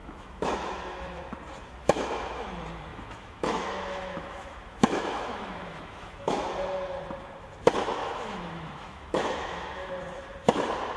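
Tennis ball struck back and forth in a baseline rally on a clay court, nine racket hits about one and a half seconds apart. The nearer player's hits are sharper and louder than the far player's, and each rings on in the echoing covered hall.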